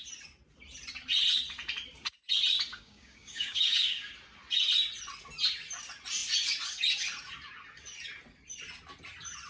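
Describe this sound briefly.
A flock of budgerigars chattering and chirping, a dense stream of short high calls with louder clusters.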